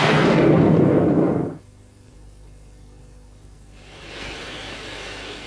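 A loud rushing noise that cuts off sharply about one and a half seconds in. After a short lull with a low hum, a steady hiss of steam fills a sauna.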